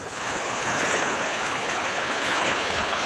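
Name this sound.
ocean waves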